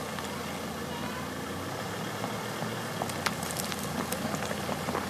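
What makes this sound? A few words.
car engine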